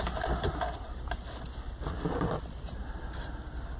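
Fabric ribbon being handled by hand: soft rustling with a few faint clicks, a small cluster of them about two and a half seconds in.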